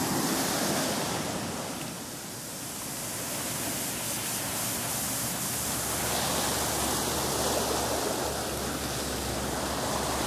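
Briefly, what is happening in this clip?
Small ocean waves breaking and washing up a sandy beach: a continuous surf that swells and eases in slow surges.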